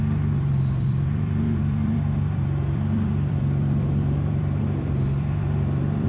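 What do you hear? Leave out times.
Jet boat's engine running under way, with a thin high whine that rises and falls with engine speed.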